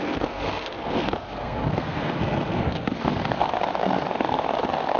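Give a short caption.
Fireworks display: a continuous mix of crackling and bangs from bursting shells.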